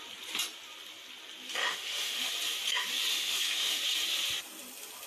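Onion and tomato sizzling in oil in an aluminium pressure cooker as a perforated metal ladle stirs in the spice powder, the sizzle growing louder from about one and a half seconds in and stopping just before the end. A few sharp clicks of the ladle against the pot.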